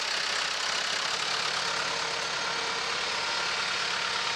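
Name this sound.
tractor engine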